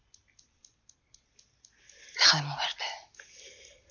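A brief breathy vocal sound, like a sigh or a whisper, about two and a half seconds in, over a faint, quick, even ticking.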